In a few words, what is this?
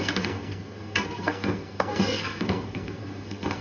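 spatula stirring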